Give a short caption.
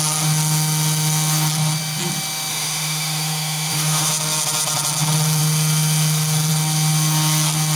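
CNC2418 desktop mill's spindle motor running steadily while a 0.2 mm V-shaped engraving bit cuts isolation tracks in a copper-clad circuit board, a small-motor whine and hum.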